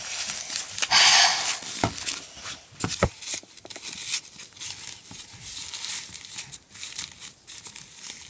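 Rustling and crinkling from a toy doll and its paper diaper being handled. There is a brief louder rustle about one and a half seconds in, then scattered light taps and crinkles.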